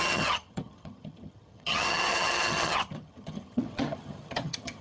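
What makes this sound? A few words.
drill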